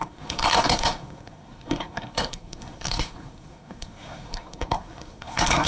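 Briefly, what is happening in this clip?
Metal parts of an M2 .50 cal heavy machine gun clicking and clacking as it is disassembled: a string of separate sharp clicks.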